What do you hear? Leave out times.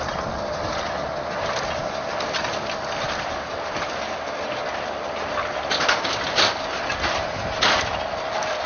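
John Deere 6110 tractor's diesel engine running steadily as it pulls an International Harvester 440 baler and a McConnel bale packer working straw.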